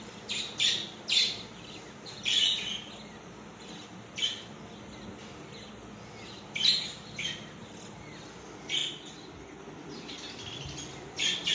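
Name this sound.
budgerigar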